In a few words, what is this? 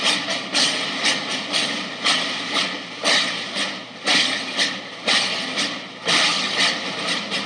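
drum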